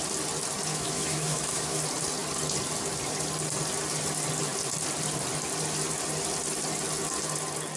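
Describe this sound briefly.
Shower faucet running steadily, water pouring in an even, unbroken stream, with a faint steady hum underneath.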